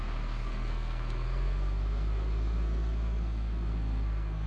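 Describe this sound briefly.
Diesel engine of a 2000 Freightliner FL70 water truck running.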